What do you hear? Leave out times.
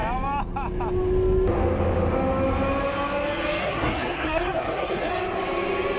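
Lamborghini Aventador SV's naturally aspirated V12 through its aftermarket Brilliant exhaust, heard from the open cockpit, pulling hard through the gears: the pitch climbs, drops sharply at each shift and climbs again, several times over.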